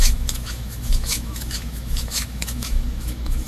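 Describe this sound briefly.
Wooden 7 mm knitting needles clicking and tapping against each other while knit stitches are worked through yarn: a steady run of faint, irregular light taps, a few louder ones now and then.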